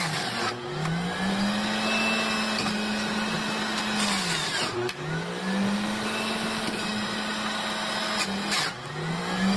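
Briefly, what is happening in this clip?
Breville Bluicer's centrifugal juicer motor running while beets and carrots are pushed down the chute and shredded.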